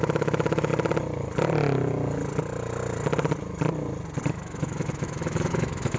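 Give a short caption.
A 150cc drag minibike ('sleep engine') being ridden, its engine note rising and falling with the throttle.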